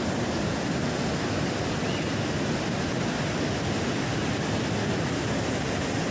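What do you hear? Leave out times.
Steady rushing of a swollen mountain stream in flood, an even noise that does not change.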